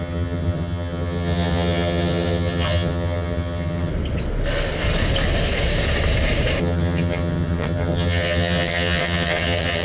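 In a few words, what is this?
fishing reel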